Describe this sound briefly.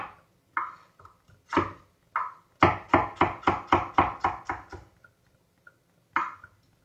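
Kitchen knife chopping a carrot on a wooden cutting board.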